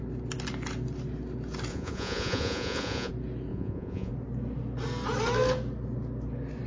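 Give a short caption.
Drink vending machine humming steadily while its bill acceptor whirs as it draws in a dollar bill.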